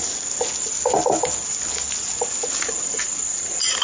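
Diced zucchini frying in a pan on an electric hotplate, a steady quiet sizzle, with brief distant children's voices a little after a second in.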